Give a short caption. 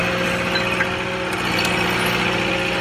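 A steady idling engine hum made of a few even tones.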